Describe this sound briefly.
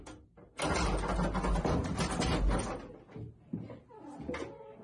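Wooden interior door rattled and shaken at its knob in two loud, clattering spells.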